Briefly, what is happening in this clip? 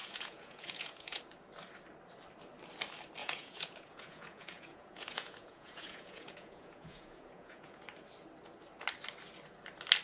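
Small clear plastic zip-top parts bags crinkling as fingers handle and search through them, in irregular clusters of crackles with short pauses between.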